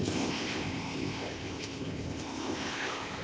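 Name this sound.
motorcycle engine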